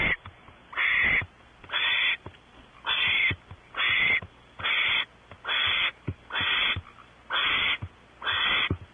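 Barn owl giving a long run of rasping, hissing screeches, each about half a second long, repeated roughly once a second.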